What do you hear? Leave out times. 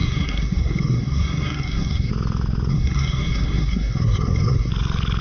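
Domestic cat purring steadily, a low pulsing rumble, as it is stroked.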